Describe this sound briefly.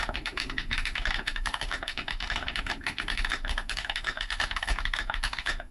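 Typing on a KBD67 MKii mechanical keyboard with a brass plate, Invyr Holy Panda tactile switches lubed with Tribosys 3204, and GMK keycaps.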